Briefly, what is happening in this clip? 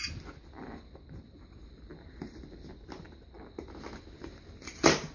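A cardboard Priority Mail shipping box being slit along its tape with a utility knife and pulled open: scraping, tearing and crinkling of cardboard and tape.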